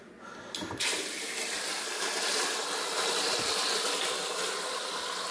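A kitchen tap opens with a short click about a second in, then water runs steadily from it into a stainless steel sink and onto a copper tubing coil.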